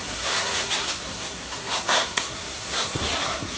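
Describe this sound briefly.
A pen writing on a paper cup: faint, short strokes at irregular moments with pauses between them.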